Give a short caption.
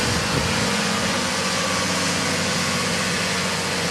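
Class 166 diesel multiple unit pulling away.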